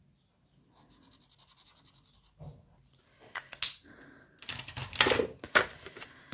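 Felt-tip pen scribbling lightly on paper, colouring in a printed savings tracker, as a fast run of faint scratches. Then a few sharp clicks and rustles of paper and small objects handled on a desk, loudest and densest about four and a half to five and a half seconds in.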